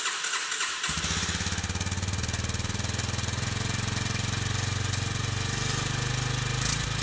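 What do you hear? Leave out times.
Yamaha Serow single-cylinder four-stroke engine heard at the silencer.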